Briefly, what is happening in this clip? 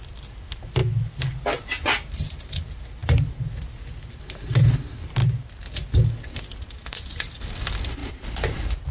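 Irregular small clicks and crackles as a thin plastic-film hand-warmer heating element is peeled off a handlebar, its adhesive letting go, with a few soft knocks of hands on the bar.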